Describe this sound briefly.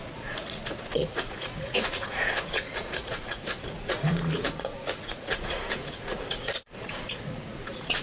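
A person chewing and biting noodles close to the microphone: a steady run of short mouth clicks and soft crunches.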